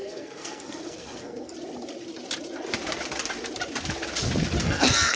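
Flock of Kasuri pigeons cooing in a small loft, a low wavering coo throughout. About four seconds in, a louder muffled noise lasts for a second or so.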